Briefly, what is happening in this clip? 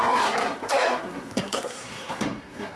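Irregular metal clanks and knocks from hand tools and hardware as a car's fuel-tank strap is undone and the tank is brought down from underneath.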